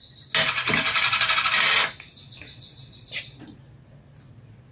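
A glass jar of chili purée being opened and scooped out with a spoon: a rasping scrape lasting about a second and a half, then a single short tap a little later.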